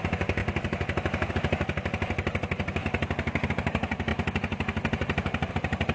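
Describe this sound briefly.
A fishing trawler's diesel engine running steadily, with a rapid, even knocking beat.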